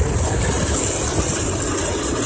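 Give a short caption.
Predator 212cc single-cylinder four-stroke engine on a minibike running under throttle while being ridden, a rough, steady engine noise.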